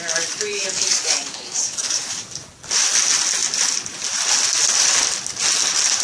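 Clear plastic bubble wrap crinkling and crackling as it is handled and pulled from a cardboard box, with a brief lull about two and a half seconds in.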